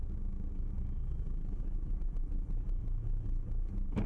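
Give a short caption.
Engine and road rumble from inside a car, picked up by its dashcam, with the city bus right alongside.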